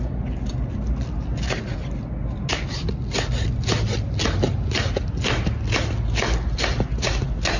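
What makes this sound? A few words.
knife chopping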